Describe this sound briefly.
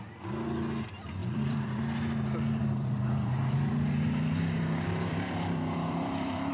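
Mud racing trucks' engines revving high under load, the pitch winding up, holding and falling off in several pulls as each truck runs the mud pit.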